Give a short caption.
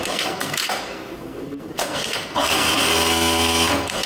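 Juki DDL-8700-7 single-needle lockstitch industrial sewing machine stitching fabric in two runs.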